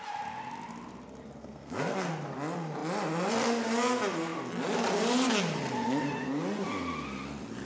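Historic open-wheel racing car spinning: the tyres squeal and skid while the engine revs up and down in rapid swings. About one and a half seconds in it suddenly gets much louder, after a quieter steady engine note, then settles down near the end.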